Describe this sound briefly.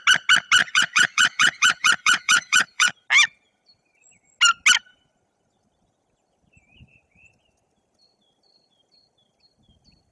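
White-tailed eagle calling.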